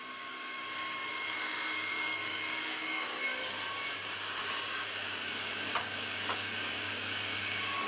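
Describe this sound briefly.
Table saw running and ripping a squared timber lengthwise into strips in several passes, each cut a louder stretch of high hissing noise over the saw's steady whine.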